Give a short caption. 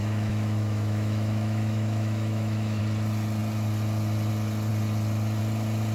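Long-tail boat's large automotive engine running at a steady speed through its bare upright exhaust pipe, a loud low even note that holds its pitch, over the hiss of water rushing past the hull.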